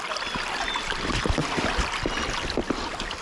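River water flowing and burbling around the net held in the stream, with a few short soft knocks about halfway through and again near the end.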